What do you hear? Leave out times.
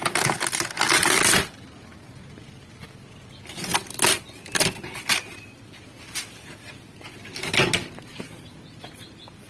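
Hands handling the termite-eaten wooden parts of a homemade pantorouter.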